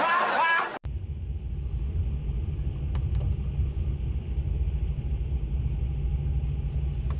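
A man's loud, laughing voice lasts about a second, then cuts off sharply. It gives way to the steady low rumble of a lorry's engine and cab as the truck creeps forward.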